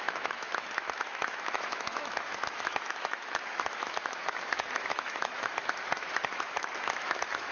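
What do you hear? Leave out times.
Audience applauding, dense steady clapping that holds at an even level.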